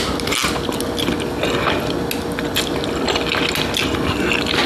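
A person eating a mouthful of Samyang instant ramen noodles close to the microphone: a short slurp about half a second in, then chewing with many small wet mouth clicks.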